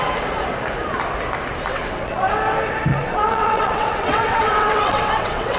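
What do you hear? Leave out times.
Basketball game sounds: sneakers squeaking on the hardwood court and the ball bouncing, with voices throughout.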